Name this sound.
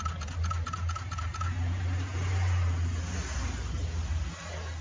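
vehicle engine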